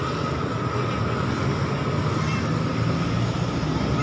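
Steady low drone of a running motor, with a faint high whine held underneath and two brief high chirps, one midway and one near the end.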